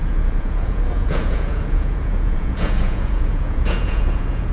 Brussels, Mont des Arts, the chimes / Le Carillon
Brussels, Mont des Arts, the chimes.
Bruxlles, le carillon du Mont des Arts.
Brussels, Belgium, 24 July 2008, 09:31